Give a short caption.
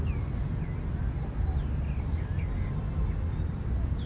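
Many small birds chirping.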